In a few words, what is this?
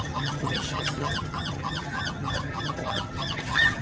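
bird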